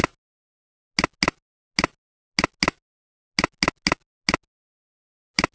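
Computer mouse clicking: about fifteen sharp clicks, singly and in quick runs of two to five.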